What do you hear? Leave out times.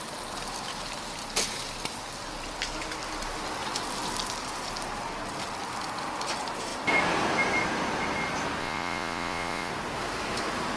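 Charcoal grill sizzling and crackling, with scattered sharp pops over a steady hiss.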